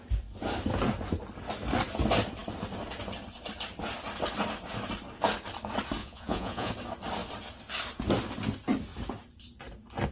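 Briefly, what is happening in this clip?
Rustling and handling of small paper and plastic items such as pencils and stationery on a table, with scattered taps and clicks.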